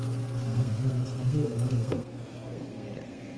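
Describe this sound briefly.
A steady low mechanical hum, like a running motor.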